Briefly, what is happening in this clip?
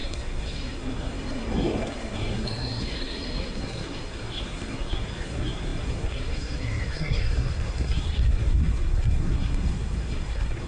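Steady rain and running water.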